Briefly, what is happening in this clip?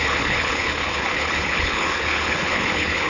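Four-stroke kart engine running at speed under the driver.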